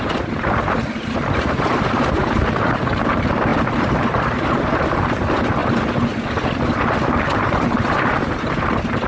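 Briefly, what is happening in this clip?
A train running behind a Class 33 diesel locomotive, with its Sulzer eight-cylinder engine, heard from an open window just behind it. The locomotive's steady drone and running noise are largely covered by gusting wind buffeting the microphone.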